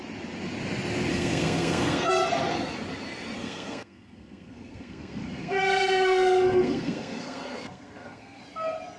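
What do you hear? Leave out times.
A train passing with a rising rumble and wheel clatter.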